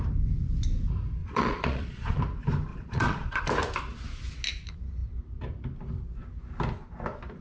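Scattered knocks, clicks and rustling as a plastic rear spat panel and hand tools are handled and fitted against a car's rear fender, busiest about one and a half to four and a half seconds in.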